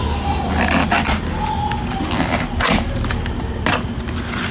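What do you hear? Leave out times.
A knife cutting plastic packing straps and slitting open a cardboard carton: irregular sharp snaps and scrapes, with cardboard tearing.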